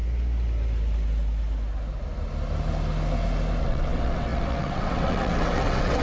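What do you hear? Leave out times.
Heavy diesel truck engine running close by, a deep, steady sound.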